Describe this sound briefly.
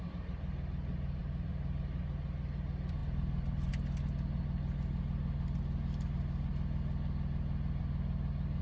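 A vehicle's engine idling steadily, heard from inside the cab, with a few faint ticks.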